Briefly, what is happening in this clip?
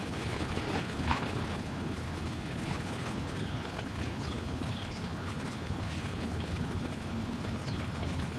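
Steady rain falling, with a plastic tarp rustling and crackling as it is unfolded and shaken out.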